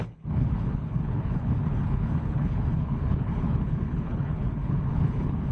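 A van door knocks shut twice at the start, then the steady loud rumble of the van driving at road speed, heard from inside the cabin.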